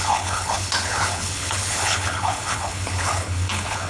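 A spatula stirring thick tomato-purée masala gravy in a hot pan, mixing in just-added spices and salt: scraping through the gravy over a steady sizzle, with a few sharp clicks of the spatula against the pan. A low steady hum runs underneath.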